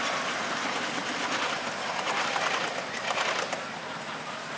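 A ride-on miniature railway train running away along the track, its wheels clicking in short runs over the rail joints and growing slowly fainter. Birds call in the background.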